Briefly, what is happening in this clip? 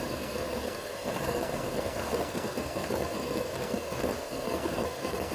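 Electric hand mixer running steadily, its beaters whipping egg whites in a bowl to bring them up to soft peaks.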